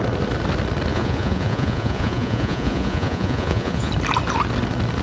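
Liquid poured from a small cruet into a chalice, a brief trickle about four seconds in, over a steady low hum and hiss.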